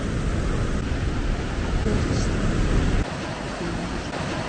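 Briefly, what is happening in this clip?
Ocean surf breaking and washing over rocky lava shoreline, a steady deep rush of water whose level jumps up or down abruptly several times.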